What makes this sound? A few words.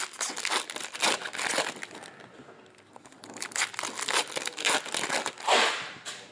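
foil wrapper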